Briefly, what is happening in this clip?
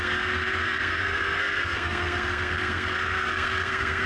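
Chevrolet V8 of an LMPC prototype race car heard from the cockpit at full throttle, rising in pitch through several quick upshifts.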